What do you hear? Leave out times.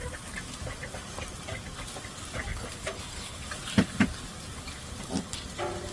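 Soft crackle and sizzle of fish cooking on a wire grill over charcoal, with scattered light clicks and taps as hands peel back the foil and handle the fish.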